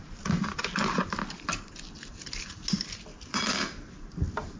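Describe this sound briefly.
Small metal screws and a screwdriver clicking and clinking: a string of sharp separate clicks.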